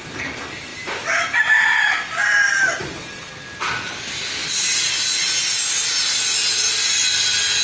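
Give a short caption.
Short irregular knocks and a few pitched calls.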